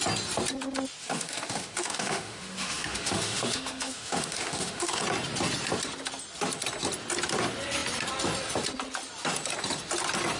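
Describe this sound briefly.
Automatic ultrasonic mask ear-loop welding machine running, its pneumatic cylinders and feed mechanism clacking continuously in a fast, uneven stream of clicks and knocks.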